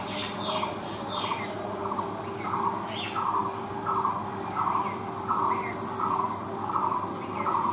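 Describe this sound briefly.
Insects droning steadily at a high pitch.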